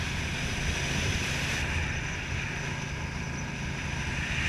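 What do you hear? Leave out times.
A 1982 Honda CX500 V-twin motorcycle engine running on the road, with wind rushing over the microphone.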